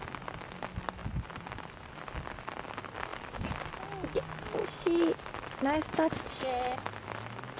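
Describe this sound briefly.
Steady rain falling, an even hiss throughout.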